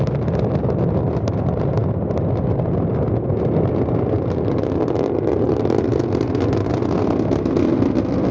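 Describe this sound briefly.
SpaceX Falcon 9 first stage's nine Merlin 1D engines during ascent: a steady, loud, crackling rumble.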